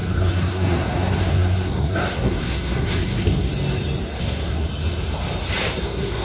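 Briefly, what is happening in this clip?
Chalkboard duster rubbing across the board in repeated wiping strokes, erasing chalk writing.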